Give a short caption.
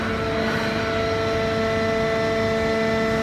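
Fully automatic horizontal hydraulic waste-paper baler running.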